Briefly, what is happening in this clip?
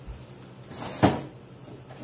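Kitchen clatter: a few quick clinks of a utensil against a mixing bowl.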